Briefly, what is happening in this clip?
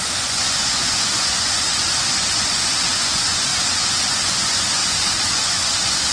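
Water cascading over the stepped masonry spillway of a check dam and falling into the pool below: a steady, unbroken rush of falling water.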